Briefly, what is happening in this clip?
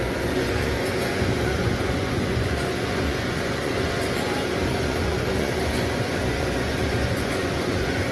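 John Deere tractor's diesel engine running steadily under way on the road, heard from the driver's seat.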